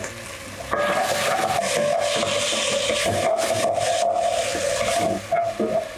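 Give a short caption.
Wooden spatula scraping and stirring chopped tomatoes and onions frying in oil in a non-stick pot.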